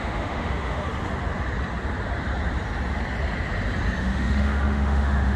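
Road traffic at a city intersection: a steady wash of passing cars, with a low engine hum coming in about four seconds in and growing a little louder as a vehicle draws near.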